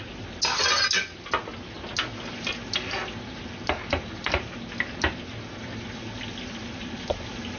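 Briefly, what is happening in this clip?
Metal kitchenware clattering: a wire rack and a stainless-steel tray handled on a stainless counter.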